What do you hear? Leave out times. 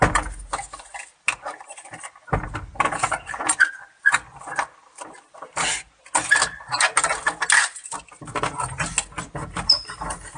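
A key works a padlock and the metal bolt on an old wooden door, making a string of metal clicks and rattles.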